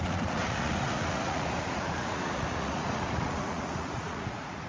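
Ocean surf rushing and washing up the beach, mixed with wind buffeting the microphone as a low, uneven rumble; the rushing slowly gets quieter.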